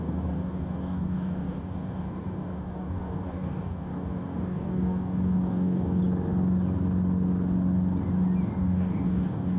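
An engine running steadily, a low hum that grows louder a little past halfway, with faint bird chirps above it.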